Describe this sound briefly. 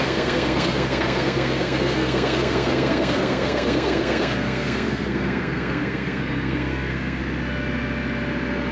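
RK 55 compact diesel tractor running steadily while dragging a land plane through a gravel driveway, the gravel crunching and grinding under the blades.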